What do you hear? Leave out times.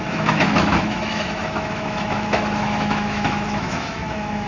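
Rear-loading garbage truck's compactor running under hydraulic power, a steady engine drone.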